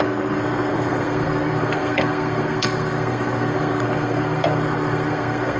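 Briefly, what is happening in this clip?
LeBlond Regal Servo Shift lathe running with a steady hum from its motor and gearing. Five or so sharp metallic clicks come as its feed and apron levers are shifted into position.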